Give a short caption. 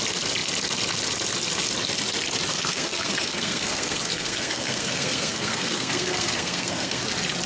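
Koi pond water trickling and splashing steadily, a continuous light patter of small splashes.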